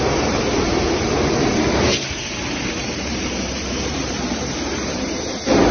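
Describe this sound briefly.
Sapphire Scientific 870 truckmount carpet-cleaning system running through a floor wand: a steady vacuum rush with the hiss of hot-water spray.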